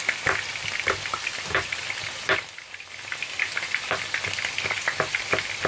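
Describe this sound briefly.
Chef's knife mincing garlic on a plastic cutting board, irregular sharp chops, over the steady crackling sizzle of tofu frying in oil.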